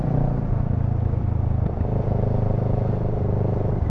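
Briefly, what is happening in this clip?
Kawasaki Versys 650's parallel-twin engine running under way. Its pitch climbs as it accelerates and drops back several times with gear changes and roll-offs of the throttle.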